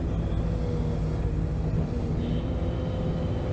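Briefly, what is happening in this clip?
Hydraulic pump of a custom hydraulic RC excavator whining steadily under load as the bucket digs soil.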